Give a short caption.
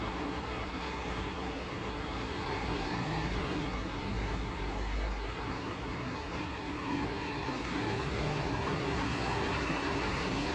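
Diesel engine of a Scania P320 fire truck running as it pulls away and drives off, over steady street traffic noise.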